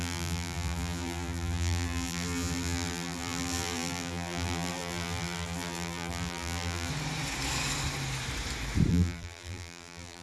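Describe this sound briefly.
Rain shower and breezy wind outside, an even hiss.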